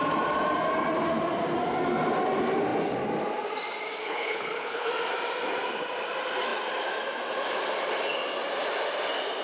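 BART Bombardier MOVIA (D car) train pulling out of the station, its motor whine rising steadily in pitch as it gathers speed. Brief high wheel squeals come about three and a half and six seconds in.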